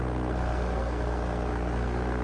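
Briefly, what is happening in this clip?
Small aircraft motor in flight: a rough rush of engine and wind.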